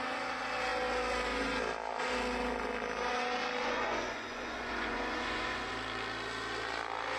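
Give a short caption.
HD 750 radio-controlled helicopter in flight, its rotor head spinning at about 1650 rpm. The whine of its rotor and drive slides up and down in pitch as it swoops and turns, swelling louder several times as it passes closer.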